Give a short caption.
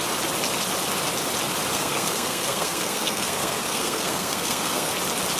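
Steady rain falling: an even hiss with a few faint drop taps scattered through it.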